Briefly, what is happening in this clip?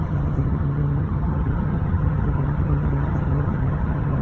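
Car driving along a city road: steady rumble of tyres and engine.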